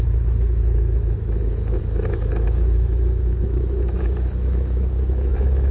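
Steady low rumble of a vehicle moving along a wet road in heavy rain, with the hiss of tyres and rain over it.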